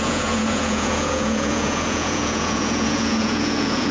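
Car running on a chassis dynamometer, a steady loud mechanical drone from engine and rollers, with a thin high whine slowly falling in pitch.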